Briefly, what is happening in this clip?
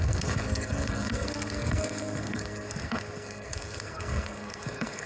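Kitchen knife clicking and knocking on a wooden cutting board while hot dog sausages are handled and sliced.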